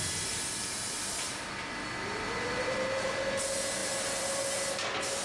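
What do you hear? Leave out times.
LPG cylinder circumferential welding machine running.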